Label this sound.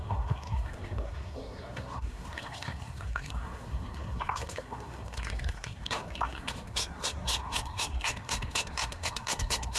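knife scraping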